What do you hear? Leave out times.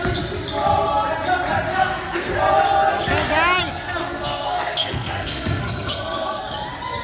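Basketball being dribbled on a hardwood gym floor during a game, with repeated bounces and footfalls. Sneakers squeak a few times, and voices of players and spectators echo in the hall.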